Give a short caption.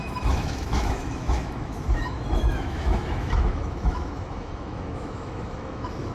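Articulated tram passing, its wheels clattering on the track in a run of irregular knocks.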